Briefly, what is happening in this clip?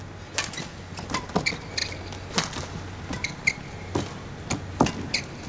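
Badminton rally: irregular sharp knocks of racket strikes on the shuttlecock and players' footfalls, with short high squeaks of court shoes on the floor.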